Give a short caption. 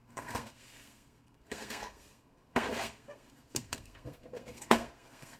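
Cardboard handling: sealed trading-card hobby boxes slid out of their cardboard shipping case and set down, with a string of irregular scrapes, rustles and light knocks.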